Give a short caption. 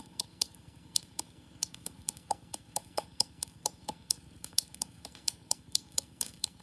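A pestle pounding ingredients in a small stainless-steel cup.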